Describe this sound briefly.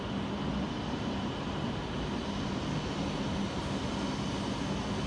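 E7 series Shinkansen departing from the platform: a steady running hum that grows gradually louder as the train gathers speed and its cars roll past.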